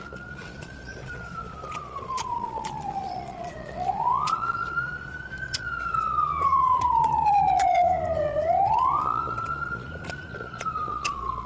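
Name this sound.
siren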